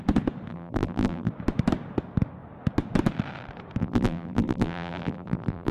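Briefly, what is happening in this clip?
Fireworks display.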